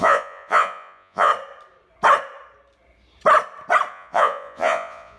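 Small dog barking at a squirrel outside: eight sharp single barks, spaced out at first, then a quicker run of four about halfway through.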